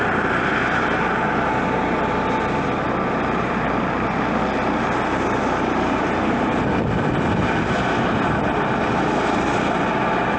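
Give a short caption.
Eurocopter EC155 B1 helicopter running on the ground with its main rotor turning: the steady whine of its twin turboshaft engines over the rotor noise.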